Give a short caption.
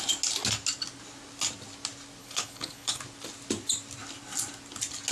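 Fingers pressing and smoothing glued leather covering onto the metal body of a Rolleiflex Automat TLR, with the camera handled and shifted on the bench: irregular small clicks and taps, some in quick clusters.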